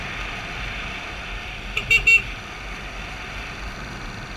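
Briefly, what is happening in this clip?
Dirt bike engine running steadily under the rider, with wind on the microphone.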